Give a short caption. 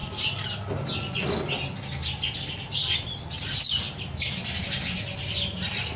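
Small birds chirping and calling, with scattered clicks and handling noise.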